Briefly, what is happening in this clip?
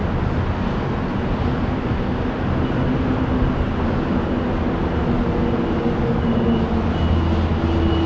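City street traffic: a steady roar of passing vehicles.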